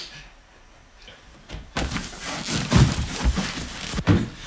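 A closet door being handled and a bag pulled out: a run of thuds and rustling that starts about two seconds in, breaks off briefly, then picks up again near the end.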